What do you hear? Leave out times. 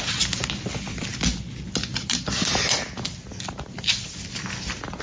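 Scattered light taps, clicks and rustles from a blue-and-gold macaw clambering about a mesh laundry basket and clothes, with a few sharper knocks.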